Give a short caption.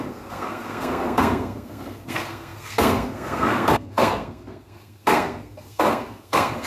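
Hammer blows on corrugated metal roofing sheets as they are nailed down.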